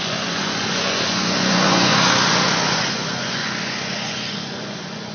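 A motor vehicle passing by, its noise rising to a peak about one and a half seconds in and then fading away.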